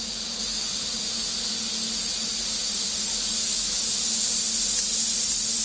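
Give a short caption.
Aluminium pressure cooker letting off steam past its weight with a steady loud hiss: the pressure-release whistle, counted to time the cooking.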